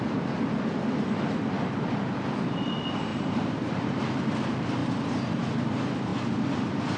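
Freight train cars rolling past on the rails, a steady low rumble of wheels on track, with a brief high squeal about two and a half seconds in.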